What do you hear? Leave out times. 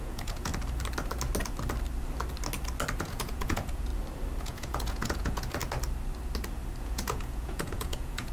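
Typing on a computer keyboard: a continuous, irregular run of key clicks as code is entered.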